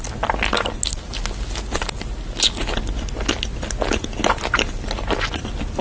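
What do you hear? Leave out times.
Biting and chewing chocolate-coated snack cakes, with many small sharp crackles and clicks at an irregular pace.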